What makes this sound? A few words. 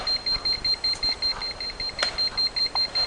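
EMF meter alarm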